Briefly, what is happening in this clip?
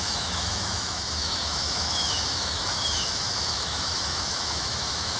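Steady rustle of wind through tree foliage.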